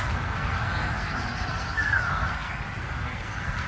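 Outdoor ambience with a steady low rumble and faint high chirping, and a bird's short falling whistle about two seconds in.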